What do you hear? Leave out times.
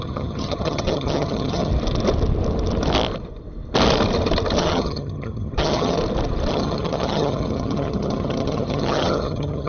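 Mountain bike riding a dirt trail, heard from a handlebar-mounted camera: a steady loud rumble of wind on the microphone and tyres on dirt, with rattling and knocks from the bike over bumps. Several times the noise dips briefly and comes back with a sudden loud jolt.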